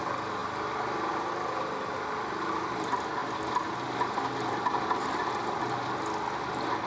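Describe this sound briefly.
Electric fish-waste grinder with a 1 hp single-phase motor running steadily while it grinds fish waste, with scattered sharp clicks over the hum.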